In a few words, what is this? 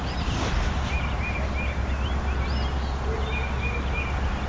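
bird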